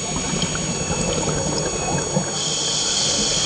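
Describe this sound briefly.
Scuba diver breathing through a regulator, heard underwater.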